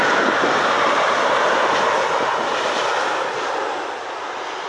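Boeing 747-8 freighter's four GEnx turbofan engines running as the jet rolls along the runway after landing. The noise is steady and slowly fades toward the end.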